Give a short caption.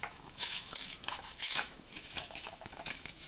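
Paper insert tearing and a card backing being pulled out of a clear plastic blister pack of headlight bulbs, with plastic crinkling and rustling.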